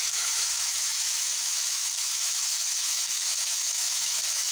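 A paste-coated whole fish going into hot coconut oil in a nonstick frying pan, starting to sizzle suddenly just after the start and then frying with a steady hiss.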